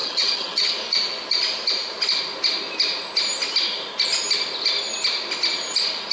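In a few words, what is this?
bird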